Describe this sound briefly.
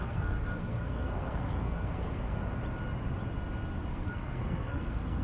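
Steady outdoor ambience dominated by the low rumble of vehicle traffic.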